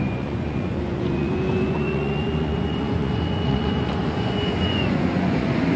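Parkzone P-47 Thunderbolt RC plane's brushless electric motor and propeller whining in flight. It holds a high, slightly rising pitch, then drops in pitch about four and a half seconds in.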